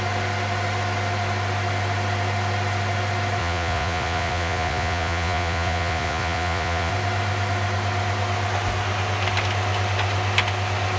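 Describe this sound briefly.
File server's cooling fans and hard drives running: a steady whir with a constant hum, pretty doggone noisy.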